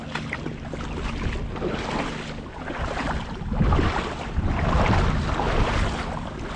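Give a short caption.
A tour boat's engine idles with a steady low hum, under wind buffeting the microphone.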